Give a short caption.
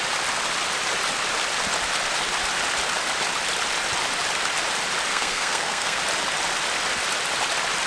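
A thin sheet of water running and splashing down sloping bare rock slabs, a steady rushing hiss with no change.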